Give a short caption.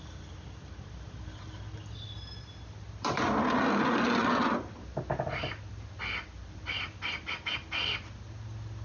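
Glass dab rig being hit.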